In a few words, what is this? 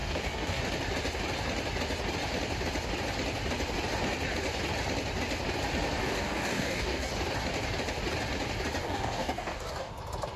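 passenger train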